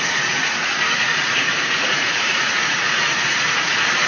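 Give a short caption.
Model railway locomotive running past hauling a long rake of goods wagons: a steady motor hum and the rattle of small wagon wheels on the track.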